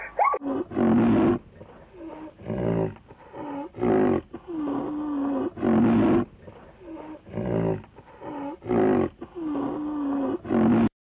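A large animal's loud, harsh calls repeated every one to two seconds, with lower drawn-out moans between them. Short rising-and-falling yelps come first, and all sound stops abruptly near the end.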